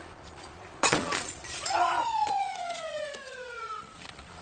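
A glass bottle smashes about a second in. Then a police car siren gives a short rise and a long falling wail that winds down over about two seconds.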